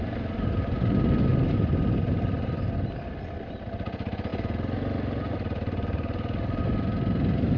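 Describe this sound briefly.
Yamaha Serow trail bike's single-cylinder four-stroke engine running while ridden off-road on a dirt track. The revs swell and ease off repeatedly as the throttle is opened and closed.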